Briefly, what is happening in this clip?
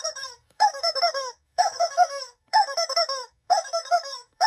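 Rubber chicken squeeze toys squeaked in a steady rhythm.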